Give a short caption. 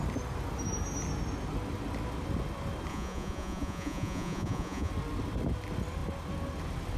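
Heuliez GX317 natural-gas city bus with a Voith automatic gearbox, its engine running as it moves past close by and away along the street.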